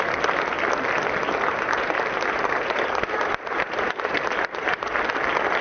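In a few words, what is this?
audience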